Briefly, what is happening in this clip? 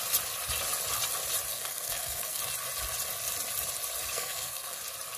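Onions and rendang spice paste sizzling in an enamelled cast-iron pot while a silicone spatula stirs and scrapes.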